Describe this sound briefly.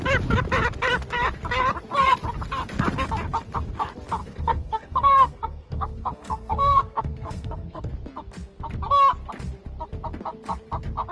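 Chickens squawking in alarm as they are chased and grabbed to be caught.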